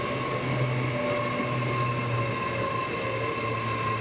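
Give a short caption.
LNER Class 801 Azuma electric train running past.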